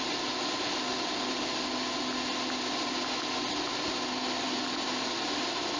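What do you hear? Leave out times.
Steady whir of cooling fans and air handling in a TV broadcast control room, with a constant electrical hum.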